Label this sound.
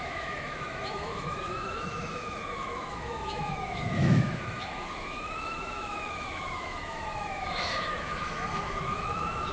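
siren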